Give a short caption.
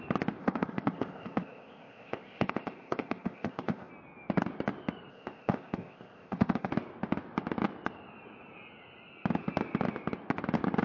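Daylight fireworks display.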